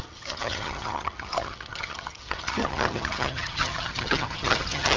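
Water splashing and lapping from paddles and a small paddle craft moving across a lake, in many short irregular splashes. Low wind rumble on the microphone comes in about halfway through and the whole gets louder.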